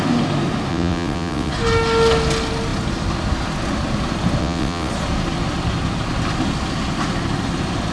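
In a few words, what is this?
garbage truck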